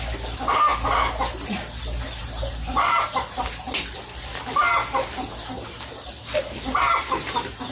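Chickens clucking: four short calls about two seconds apart, with one sharp click a little past the middle.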